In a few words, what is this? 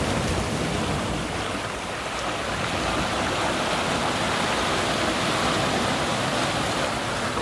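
ocean waves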